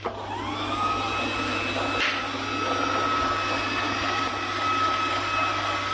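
Ecovacs Deebot robot vacuum starting up: a couple of clicks, then its motor spins up with a rising whine that settles into a steady high-pitched whine over a low hum as it runs across the tiled floor.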